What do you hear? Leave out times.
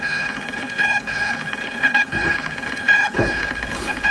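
Xprinter XP-450B thermal label printer printing and feeding out a strip of shipping labels: its feed motor gives a steady whine with many small ticks, and a few sharper knocks.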